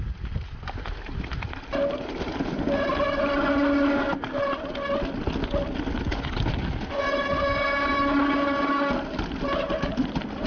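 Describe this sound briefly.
Wind buffeting the microphone and a mountain bike rattling over a rocky trail.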